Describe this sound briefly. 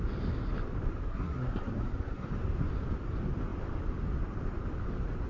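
Motorcycle being ridden at a steady speed, its engine running evenly under a constant rush of wind over the rider's helmet-mounted microphone.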